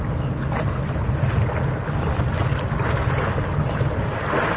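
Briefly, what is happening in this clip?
Wind buffeting the microphone over the wash of harbour water.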